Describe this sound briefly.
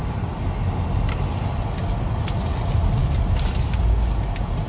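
Low, steady rumble of a car driving slowly, heard from inside the cabin, with a few faint ticks.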